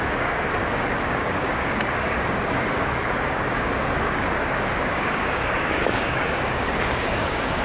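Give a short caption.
Steady rushing of a shallow river running over rocks.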